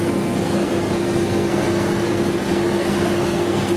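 Inside a KiHa 58 diesel railcar moving at speed: the steady drone of its DMH17H diesel engine, holding two even hum tones, over the train's running noise.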